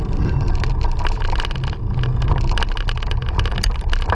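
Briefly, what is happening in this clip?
Mountain bike rolling fast over dirt singletrack: wind buffeting on the microphone with constant rattling and frequent sharp knocks as the bike bounces over bumps.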